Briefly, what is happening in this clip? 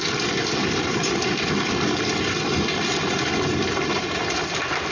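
Heavy rain pouring down, a steady rush dense with sharp taps of large drops and a few hailstones striking paving and roofs.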